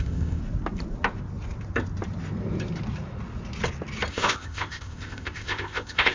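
Scattered light clicks and taps of metal fittings and parts being handled while an AC condenser line is connected under the hood, over a steady low rumble.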